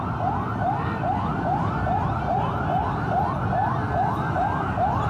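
Police vehicle siren in a fast yelp, its pitch sweeping upward about three times a second without a break, over a low background rumble.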